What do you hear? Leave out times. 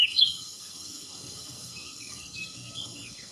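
Oriental magpie-robin singing.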